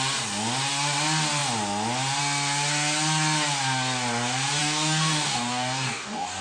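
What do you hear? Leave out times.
Chainsaw running under load as it cuts into a coconut palm trunk, its engine pitch sagging and recovering again and again as the chain bites.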